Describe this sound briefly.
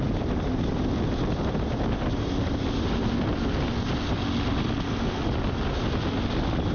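Racing go-kart engine running hard at speed, its note wavering a little with the throttle, under heavy wind buffeting on the onboard microphone.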